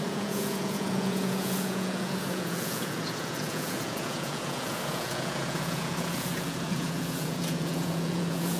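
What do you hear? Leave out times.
A motor running steadily, its low hum slowly sinking in pitch, over a street's background noise.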